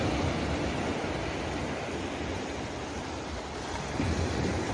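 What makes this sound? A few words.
ocean waves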